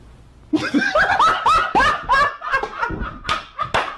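Loud burst of laughter in rapid repeated pulses, about three or four a second, that cuts off suddenly.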